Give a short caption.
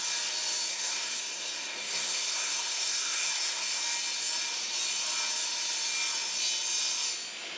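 Bosch 4100-10 10-inch table saw running and ripping a sheet of quarter-inch MDF-core plywood.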